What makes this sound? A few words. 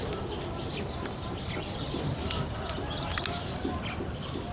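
birds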